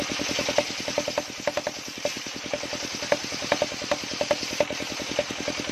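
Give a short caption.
Engine-driven circular sawmill running steadily with a fast, even engine pulse, as coconut-trunk wood is fed through the blade; a few brief louder knocks come at irregular moments.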